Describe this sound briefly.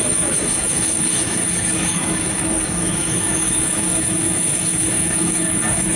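Waterjet glass-cutting machine running.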